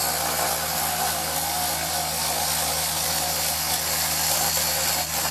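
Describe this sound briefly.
Portable abrasive rail saw running steadily, its cutting wheel grinding through a steel rail with a dense, harsh hiss over a low machine hum.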